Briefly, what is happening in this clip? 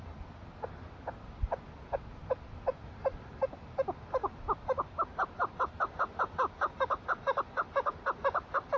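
Chukar partridge calling.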